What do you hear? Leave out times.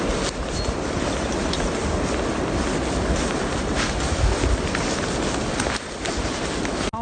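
Wind buffeting the microphone.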